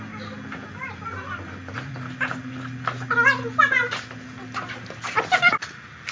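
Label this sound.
animal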